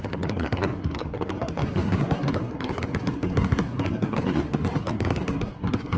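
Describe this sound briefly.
Aerial fireworks display in a rapid barrage: many shells bursting in quick succession, their bangs overlapping with hardly a pause.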